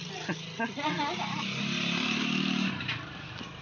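A small engine running, building over about two seconds and dropping away about three seconds in.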